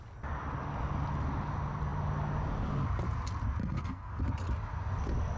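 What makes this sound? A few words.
car gear loading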